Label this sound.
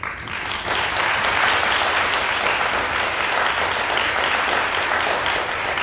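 applause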